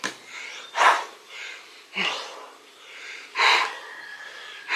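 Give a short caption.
A person breathing hard from exertion.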